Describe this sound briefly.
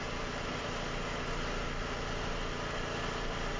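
A garbage truck's engine idling, a steady hum over a hiss.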